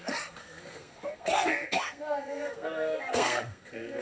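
An elderly man coughing several times, sharp harsh coughs, the loudest about one and a half seconds in and again near the end, with a few words spoken in between.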